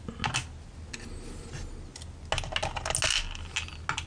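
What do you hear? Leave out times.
Irregular small metallic clicks and clinks as brass lock pins are taken out of a cylinder core with tweezers and set down in a plastic pinning tray.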